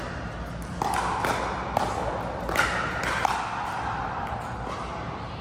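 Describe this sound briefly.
Pickleball paddles striking a hard plastic pickleball and the ball bouncing on the court: a string of sharp pops at irregular intervals, echoing in a large hall.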